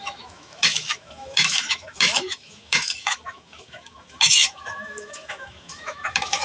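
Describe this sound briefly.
Small kitchen knife slicing green chili peppers on a plate.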